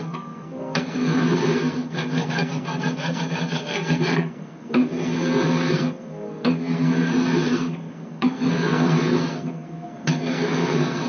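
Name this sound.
file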